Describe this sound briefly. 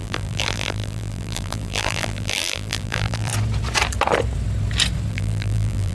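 Scattered clicks, knocks and short scrapes of a Stihl FS85 trimmer's attachment coupling being undone and the shaft and head handled, over a low steady hum.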